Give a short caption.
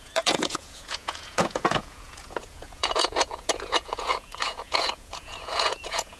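Metal camp cookware and utensils clinking and clattering as they are handled.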